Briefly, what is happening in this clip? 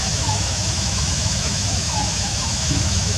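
Steady outdoor background: an even high-pitched hiss over a low hum, with a few faint short chirps scattered through.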